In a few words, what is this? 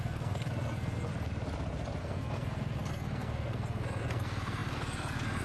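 ATV engine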